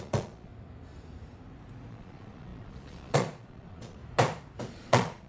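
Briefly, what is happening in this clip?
Short knocks and clicks.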